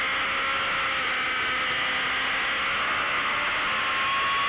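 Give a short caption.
Motorcycle engine running at road speed, its pitch rising and falling gently with the throttle over a steady rush of noise.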